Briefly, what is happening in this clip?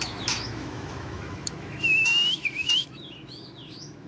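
White-rumped shama singing.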